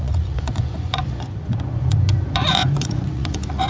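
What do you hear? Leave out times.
Nylon cable tie being pulled tighter around a clutch pedal pushrod bracket.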